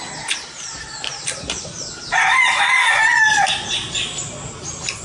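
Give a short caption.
Roosters crowing again and again.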